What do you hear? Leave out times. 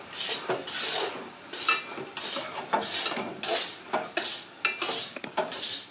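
A steel spoon stirs and scrapes chopped mutton, onions and spice paste in an aluminium pot over a gas flame, making repeated quick scrapes and clinks against the metal with a light sizzle under them.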